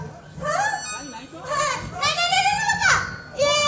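A man's exaggerated high-pitched voice over a stage microphone and loudspeakers: about four drawn-out cries with swooping pitch, one sliding sharply down near the end, rather than ordinary speech.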